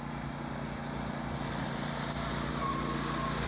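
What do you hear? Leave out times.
Cox Lawn Boss zero-turn ride-on mower running steadily as it mows, with a steady engine hum under the cutting noise.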